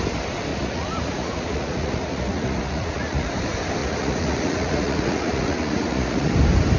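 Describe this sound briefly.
Ocean surf breaking and washing up a sandy beach.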